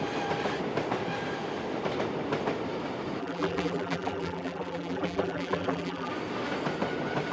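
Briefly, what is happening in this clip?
Long container freight train rolling past.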